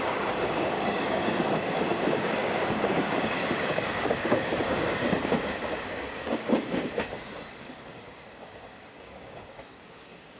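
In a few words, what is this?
diesel train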